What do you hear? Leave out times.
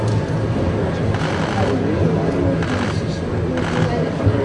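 Low room ambience from people going through a food serving line: faint indistinct voices and a few brief rustles and clatters over a steady low hum.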